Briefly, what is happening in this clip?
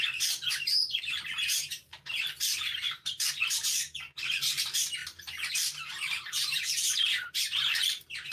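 A flock of budgerigars chattering, with many overlapping short, sharp chirps and squawks that run on without a break.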